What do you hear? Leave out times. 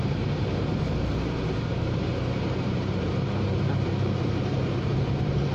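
Inside a New Flyer Xcelsior XD60 articulated diesel bus on the move.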